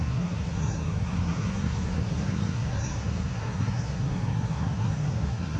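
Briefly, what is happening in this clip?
Steady outdoor noise with a strong low rumble.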